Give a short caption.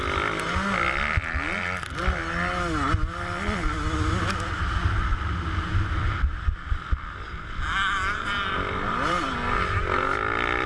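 2009 Yamaha YZ125's two-stroke single-cylinder engine revving up and falling back again and again as it is ridden hard around a motocross track, heard from a camera on the bike or rider.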